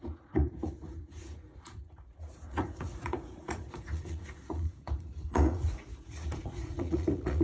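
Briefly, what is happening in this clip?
Screwdriver turning the screw in a chrome bathtub drain stopper.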